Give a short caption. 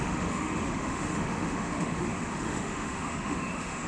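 Old passenger coaches and four-wheel goods wagons rolling past on the adjacent track, their wheels clattering over the rails with sharp clicks now and then.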